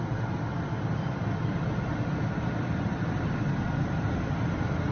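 Steady low mechanical hum, even and unbroken.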